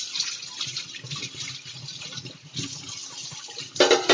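Water running and splashing in a stainless-steel kitchen sink as dishes are scrubbed and rinsed, with a sudden louder burst about four seconds in.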